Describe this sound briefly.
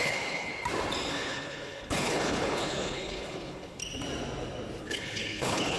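Doubles badminton rally: sharp racket strikes on the shuttlecock, about five of them at uneven intervals, each ringing on in the echo of a large hall.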